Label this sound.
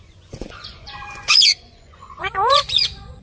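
parakeet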